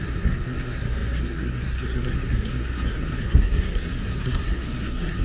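Spring water pouring in a thin steady stream from a hose into a concrete trough, under a low steady rumble.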